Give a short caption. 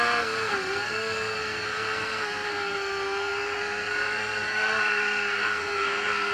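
Racing motorcycle engine at high revs, heard close up from the onboard camera at race speed.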